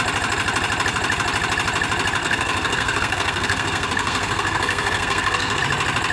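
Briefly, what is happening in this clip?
Swaraj 735 FE tractor's three-cylinder diesel engine running steadily while hitched to a heavily loaded sand trolley, the load heavy enough to lift the tractor's front wheels.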